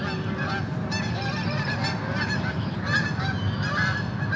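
Repeated honking calls of geese over a steady low rumble of wind on the microphone.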